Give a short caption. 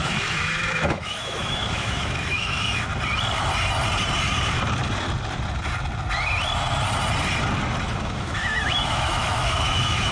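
Arrma Mojave RC desert truck's electric motor whining, its pitch rising again and again as the throttle is opened, over a steady rumble and rattle of the chassis and tyres over bumpy grass, heard from a camera riding on the truck.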